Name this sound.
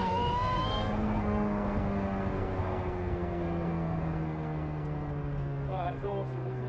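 car engine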